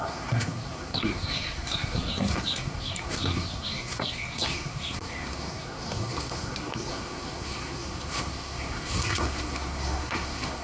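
Scattered knife clicks and light knocks as small eggplants are cut and trimmed by hand, with a bird giving a quick run of high chirps about one and a half seconds in. The two sharpest knocks come near the end.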